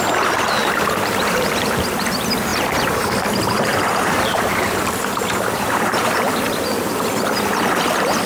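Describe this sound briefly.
Water swishing and trickling around a flat-bottomed boat being poled along, with scattered light knocks and clicks.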